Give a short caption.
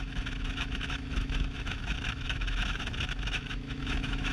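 Cruiser motorcycle's engine running steadily at road speed with wind noise, the engine note shifting slightly a few times.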